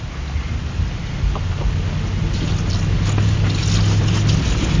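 Range Rover Sport L494 engine running under load on a loose gravel slope, a steady low drone, with crackling of stones under the tyres from about halfway through.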